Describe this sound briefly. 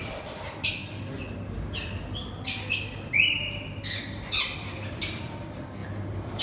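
A pair of sun conures calling with short, high-pitched squawks and chirps, one after another in quick runs.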